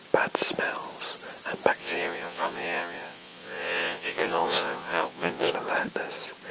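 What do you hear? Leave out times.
A man reading aloud in a whisper, with crisp, breathy consonants.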